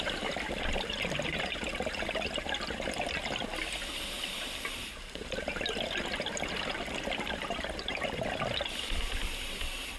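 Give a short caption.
A scuba diver breathing through an open-circuit regulator underwater.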